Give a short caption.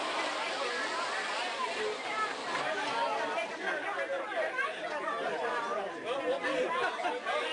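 Several people chattering and talking over one another, no single voice standing out.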